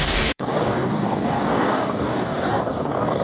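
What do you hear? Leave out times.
Storm wind and heavy rain, with gusts buffeting the microphone.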